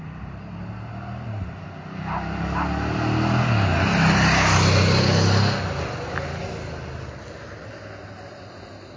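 1998 Ducati ST2's 944 cc V-twin ridden past at speed. The engine note builds as it approaches, is loudest about four to five seconds in, drops in pitch as it passes, then fades into the distance.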